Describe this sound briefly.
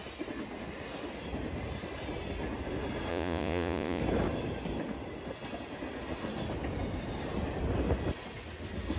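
Freight train passing close by.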